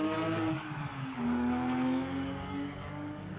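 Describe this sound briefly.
Porsche 997 GT3 RS 4.0's naturally aspirated flat-six accelerating hard in two loud runs, revs climbing.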